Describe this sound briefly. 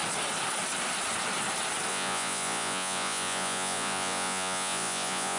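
Steam venting from a geothermal fumarole: a loud, steady hiss of escaping steam.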